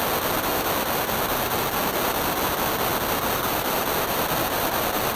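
Loud, steady rushing noise like static, with no distinct tones or rhythm.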